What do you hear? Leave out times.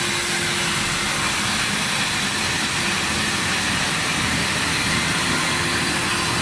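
A 250 single-phase concrete floor grinder running steadily, its abrasive head grinding the concrete floor: a constant loud hiss with a steady whine under it.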